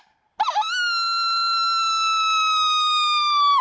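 Coyote howl: a short rising whoop, then a wavering start that settles into one long, steady, loud howl lasting about three seconds, dropping slightly in pitch as it cuts off.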